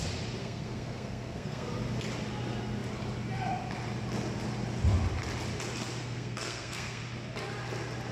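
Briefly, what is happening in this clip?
Hockey game sounds in a large echoing hall: sticks and puck knocking against each other and the boards in scattered sharp hits, with players' voices calling out, over a steady low hum.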